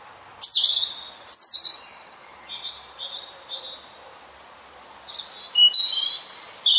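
A bird calling: two high whistles that fall in pitch, a run of short chirps in the middle, and another burst of calls near the end.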